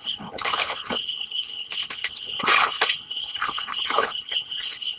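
Crickets chirring steadily in a high, even band, over scattered light clicks and knocks of cooked crab shells and the pan as the crabs are taken out by hand.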